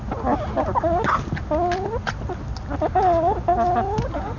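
A flock of chickens clucking, with several short calls that bend up and down in pitch, some overlapping one another, and a few sharp clicks in between.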